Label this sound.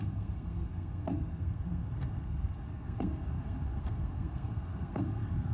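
clutch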